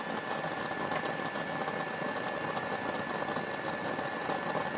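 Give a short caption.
Used-oil stove burner running with a steady rushing noise and a thin, steady high whine. Sharp metal clinks cut in as the burner's lid is handled with a metal rod.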